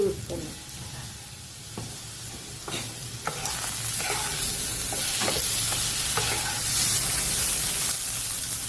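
Diced potatoes sizzling in hot oil in a kadai while a wooden spatula stirs and tosses them, with a few knocks of the spatula against the pan. The sizzle grows louder from about three and a half seconds in as the potatoes are turned, then cuts off just before the end.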